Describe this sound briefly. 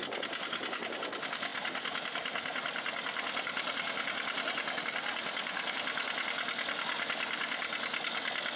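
John Deere pulling tractor's engine working hard under full load as it drags a weight-transfer sled. It runs steadily with a fast, even pulsing beat.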